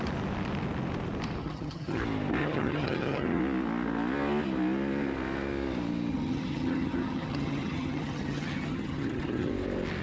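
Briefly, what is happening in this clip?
Yamaha YZ250F single-cylinder four-stroke motocross engine running under load on a dirt track, its revs rising and falling again and again with throttle and gear changes.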